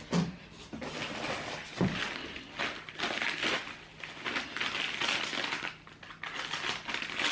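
Brown paper parcel being handled and cut open with a box cutter: irregular crinkling and rustling of the paper wrapping, with a dull knock about one and a half seconds in.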